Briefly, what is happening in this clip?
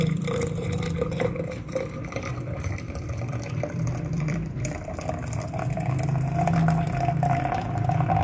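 Hot water poured from a stainless steel kettle into a vacuum flask, its tone rising in pitch as the flask fills, broken by a few short pauses in the pour. A steady low hum runs underneath.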